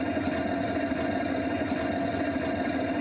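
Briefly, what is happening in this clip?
Small engine of a ride-on miniature railway train running steadily, with a fast even beat and a steady hum.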